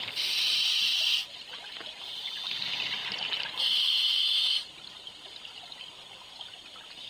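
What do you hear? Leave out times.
Scuba diver breathing through an open-circuit regulator: a soft hiss on each inhale.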